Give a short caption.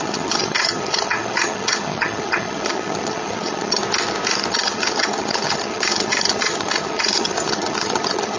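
Clusters of quick, irregular clicks from computer keyboard keys being pressed as the volume is stepped up and down, over a steady hiss with a faint hum from the computer's speakers.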